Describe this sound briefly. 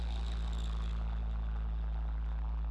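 Heavy diesel coal-hauling truck engine running and getting louder as the truck approaches.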